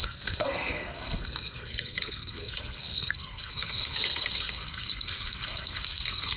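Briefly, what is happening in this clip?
Wind rumbling on the microphone with water splashing softly, under a steady high-pitched hum.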